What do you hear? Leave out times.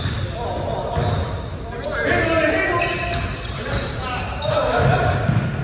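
A basketball bouncing and being dribbled on a hardwood gym floor in a pickup game, with players' voices calling out, all echoing in a large gymnasium.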